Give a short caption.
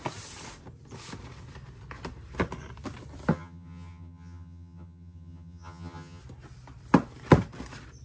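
Cardboard shoebox being opened and handled, with white tissue paper rustling and crinkling as it is folded back and the sneaker is lifted out.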